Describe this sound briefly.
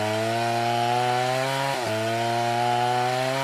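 Large STIHL two-stroke chainsaw cutting through a palm trunk at full throttle.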